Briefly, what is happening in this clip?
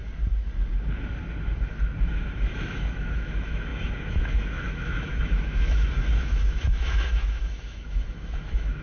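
Snowboard sliding and scraping over snow during a downhill run, a hiss that swells and fades with the turns, under steady wind buffeting on the microphone.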